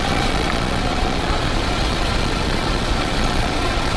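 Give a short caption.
Steady low hum of plow truck engines idling.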